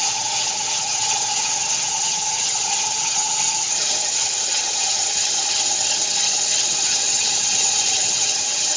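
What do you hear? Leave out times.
Wide-cut bandsaw mill running through a cut in a silver maple log: a steady, loud hiss of the blade in the wood over the mill's motor hum.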